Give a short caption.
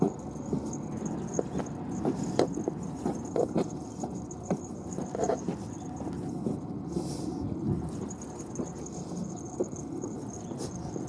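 Footsteps on asphalt from small long-haired Chihuahuas and the person walking them: a light, irregular pattering of paws and shoe scuffs.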